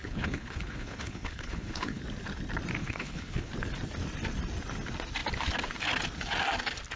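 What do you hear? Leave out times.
Scott Genius full-suspension mountain bike riding down a dry, rocky dirt trail: tyres rolling over dirt and stones, with frequent knocks and rattles from the bike and wind rumble on the camera microphone.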